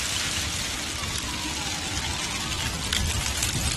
Varšavská, Vinohrady, Czechia - Leaves skittering in the wind
An eddy of wind formed at a street corner in Vinohrady (Prague) sets the dry leaves collected there into a phantom dervish.
4 March 2019